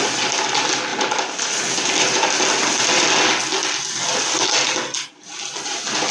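Small rocks poured from a plastic bag into a clear plastic box, clattering against the plastic and each other, with the bag crinkling. The clatter breaks off briefly a little past halfway and dies away near the end.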